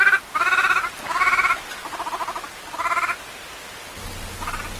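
Young vervet monkey giving a string of short, buzzy, bleat-like cries, about one a second, the last ones fainter. A low hum comes in near the end.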